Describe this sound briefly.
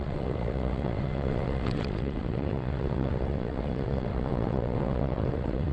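Wind buffeting the microphone of a moving camera, a loud steady rumble mixed with street traffic noise.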